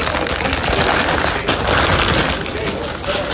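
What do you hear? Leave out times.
A clear plastic packaging bag rustling and crinkling unevenly as a wig is handled and drawn out of it.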